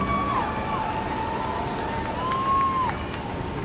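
Onlookers' voices calling out in long, drawn-out shouts over a steady low rumble from the jet engines of the Boeing 747 carrier aircraft flying overhead with the space shuttle on its back. There is some wind on the microphone.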